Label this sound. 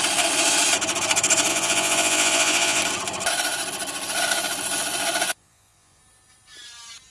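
power tool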